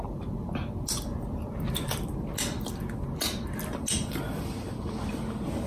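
Mouth sounds of a person eating spare ribs: six sharp, wet lip smacks and mouth clicks between about a half and four seconds in, as she chews and licks sauce from her fingers, the last smack the loudest.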